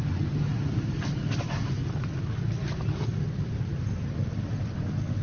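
Steady low outdoor rumble, with a few faint ticks and rustles in the first half.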